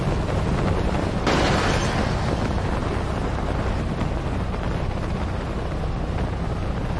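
Steady loud rumbling of wind and engine noise, with a louder swell about one and a half seconds in.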